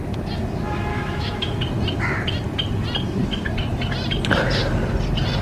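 Zebra finches calling: a string of short, high chirps scattered through, with a slightly longer pitched call about a second in.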